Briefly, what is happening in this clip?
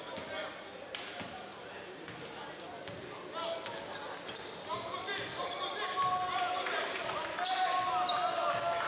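Basketball being dribbled and bounced on a hardwood court during live play, echoing in a large sports hall, with voices calling and shouting over it.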